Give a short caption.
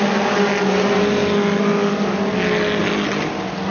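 A pack of four-cylinder mini stock race cars racing together, their overlapping engine notes shifting in pitch as the cars go round and pass.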